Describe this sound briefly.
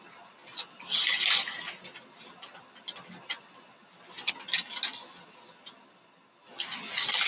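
Desk handling sounds through a video-call microphone: irregular sharp clicks and ticks.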